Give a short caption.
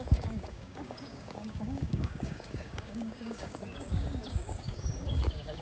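Footsteps of several people walking on wet asphalt, a steady run of low thuds, with voices talking quietly.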